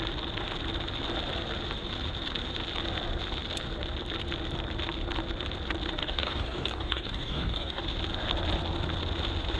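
Mountain bike riding over rough ground: a steady rolling rush of tyres and wind with many small crackles and clicks.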